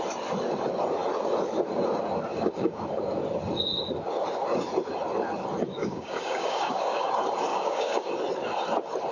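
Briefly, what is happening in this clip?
Passenger train running along the track, heard from inside a carriage: a steady rattle and clatter of wheels and carriage.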